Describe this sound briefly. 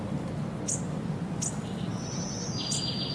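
Birds chirping.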